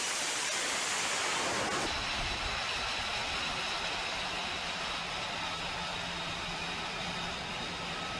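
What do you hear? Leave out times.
F-35B jet engine running on the deck with a steady high whine over a rushing roar.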